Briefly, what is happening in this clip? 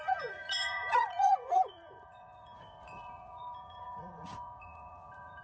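A golden retriever howling along to metal tube wind chimes that she knocks with her muzzle.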